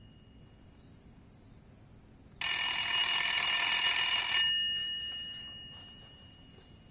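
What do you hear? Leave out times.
Antique rotary telephone bell ringing.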